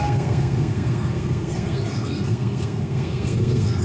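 Background ambience: a low rumble fading out, with small birds chirping in short, high, repeated chirps.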